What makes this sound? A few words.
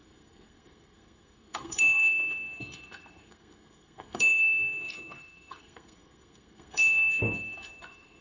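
ding sound effect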